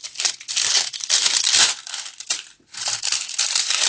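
Clear plastic photo card sleeve crinkling as it is handled. Repeated crackly rustles are loudest a little under two seconds in, with a brief pause just before three seconds.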